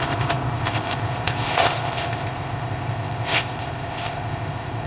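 Hands handling a CD album's cardboard case and photobook: a few light rustles and taps of paper and card, the sharpest about two seconds in, another about three and a half seconds in, over a faint steady low hum.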